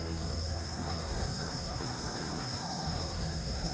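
Blade Nano S2 micro electric RC helicopter pirouetting in a hover: a faint high-pitched motor and rotor whine that slowly wavers up and down in pitch as it spins on the rudder alone, held in place by its pirouette compensation.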